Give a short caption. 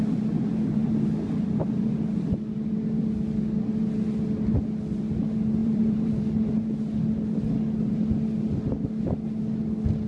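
Outboard motor of a Marlin 18 rigid inflatable boat running steadily at speed, a constant hum, with wind buffeting the microphone.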